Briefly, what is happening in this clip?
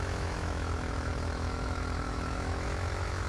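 Can-Am Outlander 1000 ATV's V-twin engine running steadily while riding, a deep drone over rushing noise.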